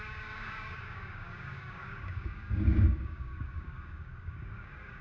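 450-class racing quad ATV engines running at high revs, a buzzing note that fades over the first couple of seconds as the quads move away around the track. A short low thud stands out about three seconds in.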